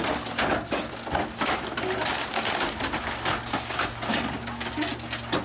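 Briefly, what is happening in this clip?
Rear-loader garbage truck's packer blade crushing bulky waste in the hopper, with a dense run of cracking and splintering snaps. The truck's steady low engine and hydraulic hum runs underneath.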